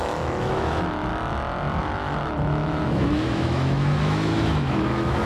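A car engine revving, its pitch falling and rising as it runs hard.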